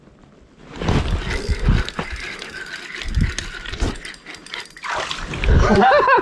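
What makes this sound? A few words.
handling noise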